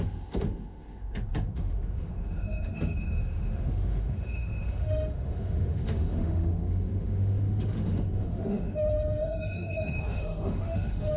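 Liverpool tram No.762, a 1930s bogie car, running along the line: a steady low rumble from its motors and wheels on the rails, with scattered clicks. Thin squealing tones from the wheels come and go from about four and a half seconds in, strongest near the end.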